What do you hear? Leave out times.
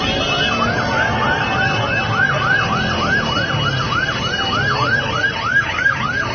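A siren in a fast yelp.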